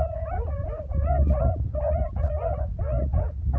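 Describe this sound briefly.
A pack of beagles baying and yelping together, many short calls overlapping as they run a scent line while hunting. Wind rumbles on the microphone underneath.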